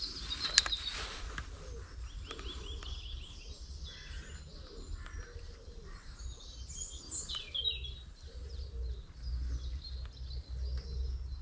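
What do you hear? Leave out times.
Birds chirping and calling at scattered intervals.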